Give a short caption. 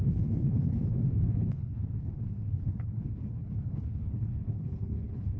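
Steady low rumble of an Airbus A350-900 airliner's cabin in flight during descent: engine and airflow noise heard from a passenger seat.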